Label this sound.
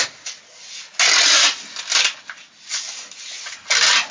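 masking tape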